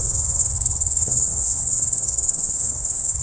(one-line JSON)
{"title": "Kelmė, Lithuania, night at cemetery", "date": "2019-07-23 23:40:00", "description": "standing at cemetery and listening to night's soundscape", "latitude": "55.64", "longitude": "22.93", "altitude": "121", "timezone": "Europe/Vilnius"}